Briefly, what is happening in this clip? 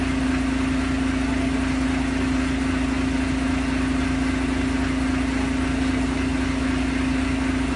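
Heavy truck's diesel engine running, heard from inside the cab.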